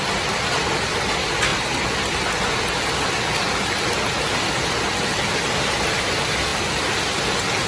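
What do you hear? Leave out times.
Heavy rain pouring down steadily in a dense, even hiss.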